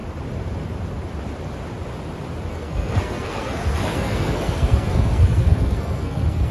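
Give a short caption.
Water washing against the rocky shore of the strait, with wind gusting on the microphone.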